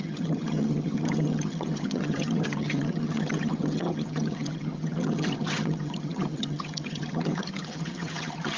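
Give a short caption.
Water lapping against a kayak hull with wind on the microphone, broken by scattered clicks and knocks as a fish in a landing net is handled and unhooked.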